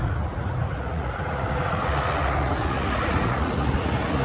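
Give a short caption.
Multi-lane highway traffic.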